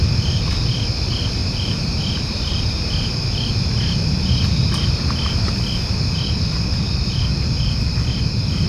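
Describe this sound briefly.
Night insect chorus.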